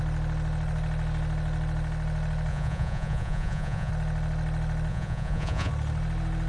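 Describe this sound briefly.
Mini excavator's diesel engine running steadily while the hydraulics lift the boom and arm to full extension.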